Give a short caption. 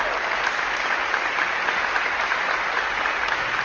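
Audience applauding steadily after a concert.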